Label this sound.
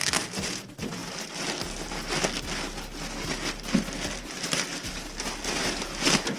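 plastic bag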